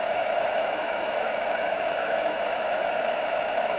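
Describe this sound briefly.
Steady hiss of an amateur radio moonbounce (EME) station's receiver, a narrow band of mid-pitched noise with faint wavering traces in it: the noise floor that a weak station's moon-reflected signal is being dug out of.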